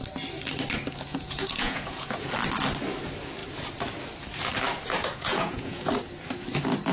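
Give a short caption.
Hands twisting the large black plastic screw cap off a Nagawa electric knapsack sprayer's tank: irregular plastic clicks and scrapes.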